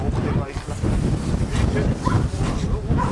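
A dog barking a few short times, over a low rumble of wind on the microphone.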